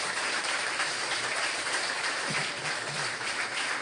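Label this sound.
applause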